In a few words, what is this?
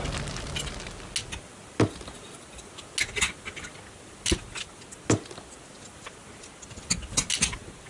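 lego bricks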